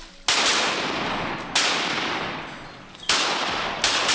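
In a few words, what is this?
shotgun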